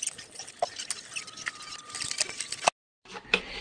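Small, quiet clicks and scrapes of a hand screwdriver driving screws into a 3D-printed plastic clock back. The sound cuts off abruptly about three seconds in.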